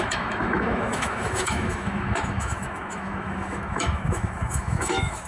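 Hands refitting the air cleaner on an air compressor pump head: handling noise with about five sharp clicks and knocks of hard parts, the loudest near the end.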